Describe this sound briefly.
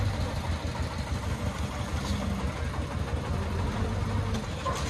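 Diesel engines running: the single-cylinder D24 diesel of a three-wheeled công nông truck and a forklift's engine, a low throb that swells and eases several times.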